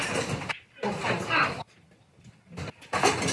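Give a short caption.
Indistinct talking among several people in a barn, in short bursts, with occasional knocks between them.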